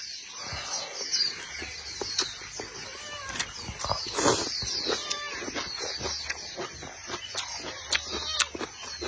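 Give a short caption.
Close-miked eating: a person chewing and slurping shrimp and leafy greens, with many sharp wet mouth clicks and smacks. Small birds chirp repeatedly in the background.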